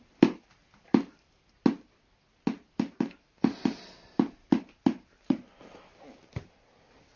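Footsteps on a hard floor: a run of about fifteen short, sharp knocks at an uneven walking pace, roughly two a second, stopping about a second before the end.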